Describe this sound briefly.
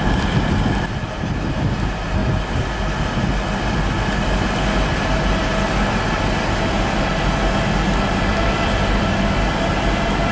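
Eurostar high-speed train running on the tracks.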